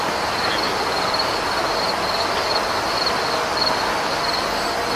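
Insects chirping in a steady, pulsing high-pitched chorus over a faint background hiss.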